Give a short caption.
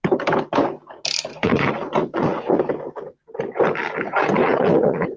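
Clear plastic packaging being handled and pulled apart: a quick run of crisp clicks, a short pause.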